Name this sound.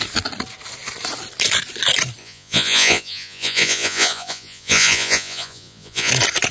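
digging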